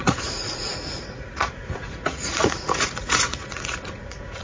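Paper leaflets rustling and a black plastic pistol hard case being handled and shut. A few sharp plastic clicks and knocks come from the lid and latches, the loudest about one and a half seconds in.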